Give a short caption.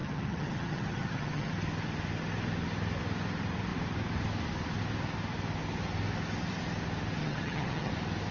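Steady construction-site noise: a heavy engine running at a constant speed, a low hum under an even hiss.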